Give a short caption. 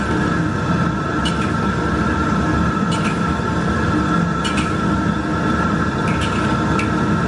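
Wontons deep-frying in a wok of oil over a steady, loud kitchen rumble.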